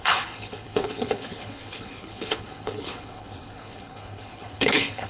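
A few light clinks and taps of a steel spoon against a steel pot while ghee is spooned in, with a quicker, louder cluster of clinks near the end. A steady low hum runs underneath.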